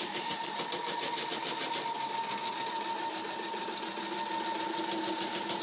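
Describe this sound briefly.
Electric sewing machine running, stitching through a layered quilt.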